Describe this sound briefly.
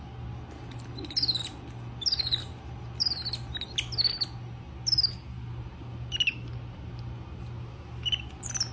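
Young capuchin monkeys chirping.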